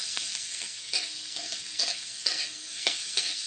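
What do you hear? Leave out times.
Sliced pork and onions sizzling in hot oil in a wok.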